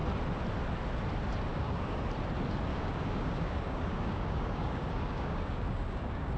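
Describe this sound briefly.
A car driving steadily, with a constant rush of road and wind noise that is heaviest in the low end and never changes in pace.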